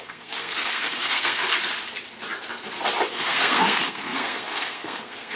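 Christmas wrapping paper being torn and crumpled off a small gift: a rough crackle that starts about half a second in and is loudest around the middle.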